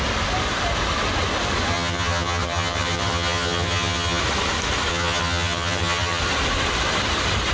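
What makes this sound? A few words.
fountain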